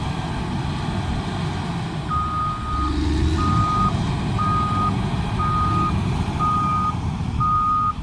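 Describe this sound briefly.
Cat 120K motor grader's diesel engine running under load.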